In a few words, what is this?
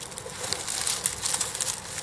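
handling rustle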